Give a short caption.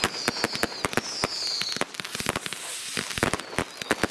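Many fireworks going off at once: a dense run of bangs, cracks and crackling from firecrackers, rockets and aerial shells.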